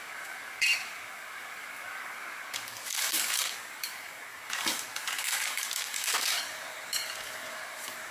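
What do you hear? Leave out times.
Metal chopsticks clicking and clinking against a ceramic plate and pan while food is laid out.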